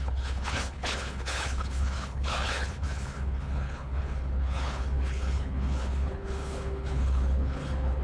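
A man breathing heavily, a series of sharp, airy breaths and sighs at uneven intervals, over a steady low hum.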